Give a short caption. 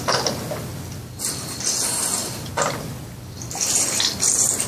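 Thin liquid squirting and gurgling out of a squeezed soft plastic doll's feeding cup into a baby doll's mouth, in several short hissy bursts with brief pauses between them.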